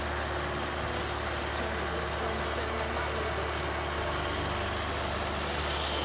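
Arbos 3050 compact tractor's diesel engine running steadily with a constant low hum as the tractor drives along at work.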